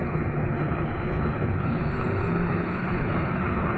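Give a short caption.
BKM 321 trolleybus under way, heard inside the passenger cabin: a steady rumble of wheels and body on the road with a faint whine from the electric drive on top.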